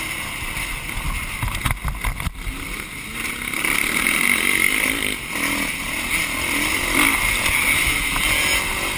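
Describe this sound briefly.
Motocross dirt bike engine revving up and down as it rides the track, the pitch rising and falling with throttle and gear changes, heard from a camera on the moving bike.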